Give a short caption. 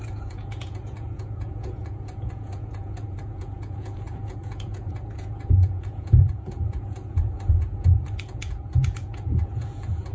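Kitchen handling noise over a steady low hum.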